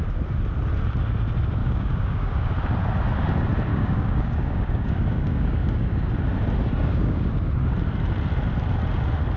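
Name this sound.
car engine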